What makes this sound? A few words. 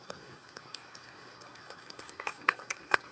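taps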